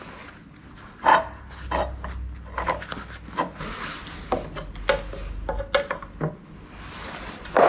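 Steel strips and F-clamps being set and tightened on a steel plate: a string of light metal clicks and knocks, with one sharper clank near the end. In the last second an electric welding arc strikes and crackles steadily.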